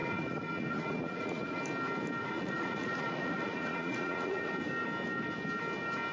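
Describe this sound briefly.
A long freight train of empty autorack cars rolling past close by: a steady rumble and clatter of wheels on rail, with steady high-pitched tones ringing over it.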